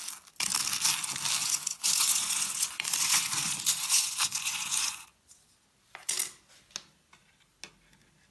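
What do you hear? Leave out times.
A plastic bag of hard wax beads crinkling while the beads pour and rattle into the wax warmer's metal pot, in two long pours with scattered short clatters between them.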